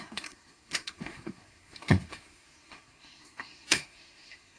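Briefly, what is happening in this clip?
Handling noise from an opened automatic voltage stabilizer's metal case on a wooden bench.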